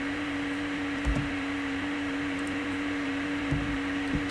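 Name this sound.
motor hum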